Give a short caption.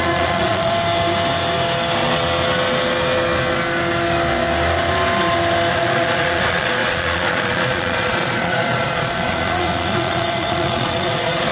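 Desktop CNC router spindle running a single-pitch thread mill that cuts an external thread on aluminium, with a steady whine.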